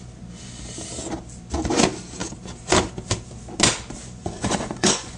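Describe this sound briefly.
Plastic hatchling tubs and their lids being handled.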